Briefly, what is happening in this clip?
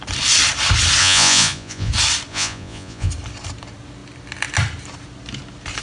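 Scattered light clicks and taps of a screwdriver, tiny screws and small parts being handled while a MacBook Pro's internals are taken apart.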